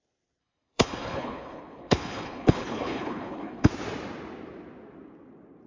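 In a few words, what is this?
firework shell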